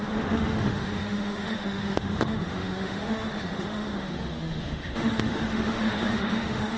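Blade 350QX quadcopter's brushless motors and propellers buzzing in flight, heard close up from the onboard camera, the pitch wavering and stepping up about five seconds in. Two sharp ticks come close together about two seconds in.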